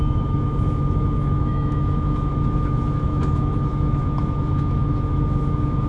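Steady low rumble and hum inside a Yokohama Municipal Subway 3000A train car, with a steady high-pitched tone over it and a brief click near the end.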